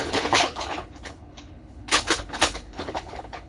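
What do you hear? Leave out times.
Camping gear being handled and set down: three short spells of clattering knocks and rustling.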